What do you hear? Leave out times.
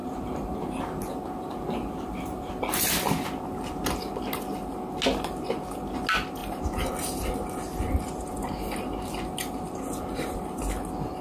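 Close-miked eating: chewing and mouth sounds with a plastic spoon clicking and scraping on a plate, over a faint steady hum.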